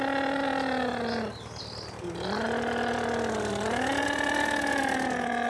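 A person's voice imitating a truck engine with a long, wavering 'brrr' lip trill, broken once for a moment about one and a half seconds in, then carrying on.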